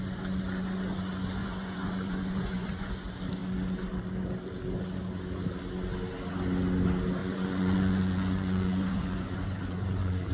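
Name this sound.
motorboat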